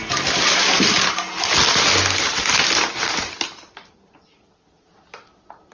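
Brown paper bags and packing paper rustling and crinkling as a hand rummages through a cardboard box. The rustling stops about three and a half seconds in, followed by a few faint taps.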